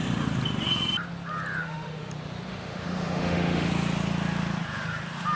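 Motor vehicle engine running steadily, swelling and easing off in the middle, with two short chirping calls about one and a half seconds in and near the end.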